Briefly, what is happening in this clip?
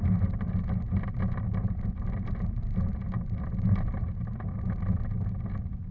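Steady low rumble of travel with some wind on the microphone, heaviest in the bass, with no sudden sounds.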